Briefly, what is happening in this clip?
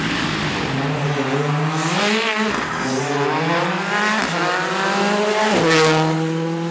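Rally cars at full speed on a closed stage, one after another: engines revving hard up through the gears and dropping on each shift and lift-off.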